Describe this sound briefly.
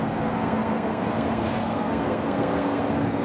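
Heavy road traffic passing close by: a steady wash of tyre and engine noise.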